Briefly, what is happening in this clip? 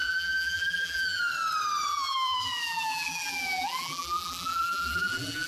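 Ambulance siren wailing.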